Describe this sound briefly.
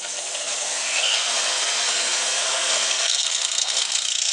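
Bench grinder switched on.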